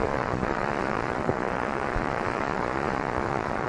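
Steady hiss of static from an analog C-band satellite receiver tuned between channels, with no programme sound coming through.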